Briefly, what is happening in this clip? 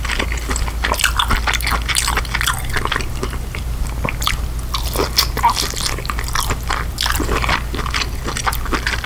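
Close-miked chewing of king crab leg meat coated in creamy Alfredo sauce: wet, sticky mouth clicks and smacks in an irregular stream, over a steady low hum.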